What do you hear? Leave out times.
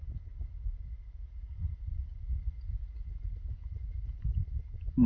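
Crickets chirping in a fast, even, high-pitched pulse over a low outdoor rumble.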